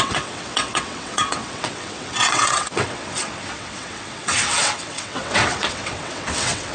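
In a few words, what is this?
clinks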